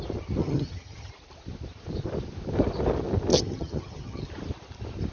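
Gusty wind buffeting the microphone in uneven rumbling surges, with a single sharp click about three and a half seconds in.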